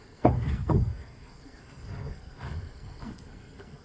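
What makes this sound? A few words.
knocks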